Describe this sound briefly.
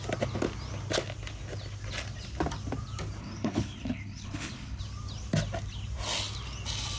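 Scattered sharp clicks and knocks of ingredients and utensils being handled at a stone mortar as garlic cloves and seeds are tipped in.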